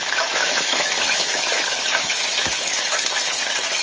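Hot oil steadily sizzling and crackling in a deep fryer as food fries in the basket.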